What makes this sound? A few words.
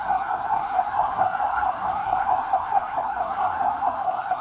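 siren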